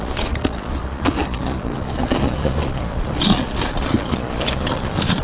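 Knocks, clicks and rattles of an aluminium folding trolley and a bucket being handled, over a steady low rumble. The sharpest knocks come about three and a half seconds in and again just after four seconds.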